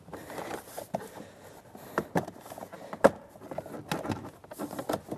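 Plastic interior trim panel on a Ford F-150's lower dash being pried off by hand: a scatter of light plastic clicks and knocks from its push-in clips, with one louder click about two and a half seconds in.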